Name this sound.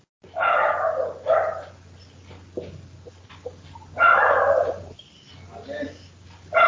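dog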